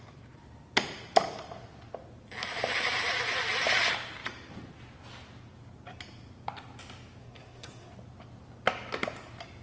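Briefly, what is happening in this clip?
Small metal clinks and clicks of steel bolts, sockets and a ratchet extension being picked up, set down and threaded by hand into an aluminium motor end bell, in short separate bursts.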